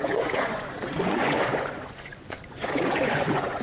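Water splashing and trickling around kayaks as they are paddled and drawn together, with a single sharp knock about two and a half seconds in.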